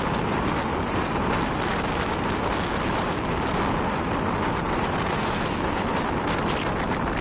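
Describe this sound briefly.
S14 diesel multiple-unit train running at speed, heard from an open window: a steady rush of wind on the microphone over the train's running noise.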